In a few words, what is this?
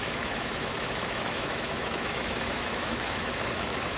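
simmering sauce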